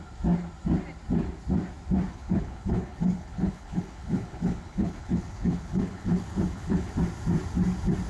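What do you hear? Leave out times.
GWR 1500 class pannier tank steam locomotive No. 1501 working a train past at close range.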